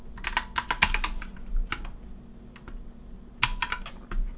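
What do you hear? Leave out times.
Typing on a computer keyboard.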